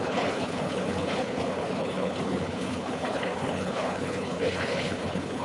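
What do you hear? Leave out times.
Diesel engines of heavy foundation machinery, an earth drill rig and an excavator, running with a steady hum.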